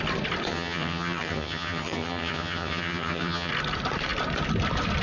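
Pickleball rally: paddles hitting the hard plastic ball, sharp hollow pops coming irregularly, at times less than a second apart.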